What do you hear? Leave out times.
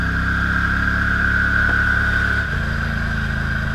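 ATV engine running as the quad wades through shallow lake water.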